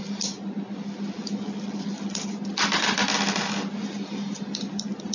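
Small metal clicks from a Victorinox Picknicker pocket knife being handled. About two and a half seconds in comes a quick rattling run of clicks that fades over about a second, with a few lighter ticks near the end.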